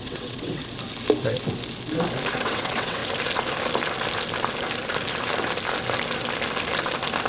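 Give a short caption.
Battered halibut pieces deep-frying in a pot of hot oil, with a dense crackling sizzle.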